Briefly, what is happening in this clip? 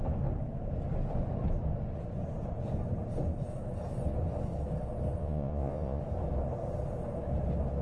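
MTR CNR Changchun EMU (C-train) motor car running steadily between stations: a continuous low rumble of wheels on rail under a steady mid-pitched drone.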